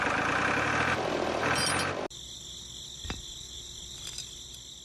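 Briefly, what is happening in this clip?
A small motor running with a steady, busy mechanical rattle.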